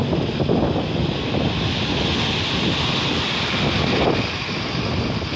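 Sea surf breaking and washing up a pebble beach, with wind buffeting the microphone throughout. The hiss of the wash swells in the middle.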